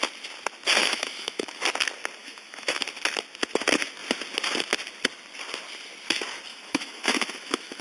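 Footsteps crunching through ice-crusted snow: a sharp crackling crunch about once a second, with smaller crackles in between.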